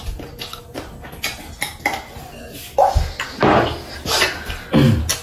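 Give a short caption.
Eating by hand: fingers scraping and scooping curry and rice on a stainless steel plate, with wet chewing and mouth sounds, a string of short irregular clicks and knocks.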